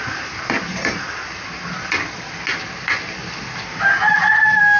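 A rooster crowing once, a long drawn-out call beginning about four seconds in. Before it come a few sharp knocks, the loudest just before the crow.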